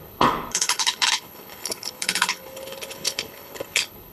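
Metal hand tools and engine parts clinking and clattering together: a quick run of sharp metallic clicks, another cluster midway with a faint ringing note, and one last sharp clink near the end.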